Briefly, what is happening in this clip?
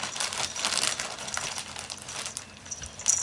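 White plastic clothes hangers rustling, scraping and clattering on carpet as a kitten paws and bites at them, with a few light sharp clicks.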